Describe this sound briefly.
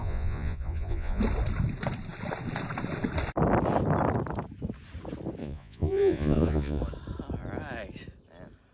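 Wind buffeting the microphone over choppy lake water as a hooked largemouth bass is played beside the boat.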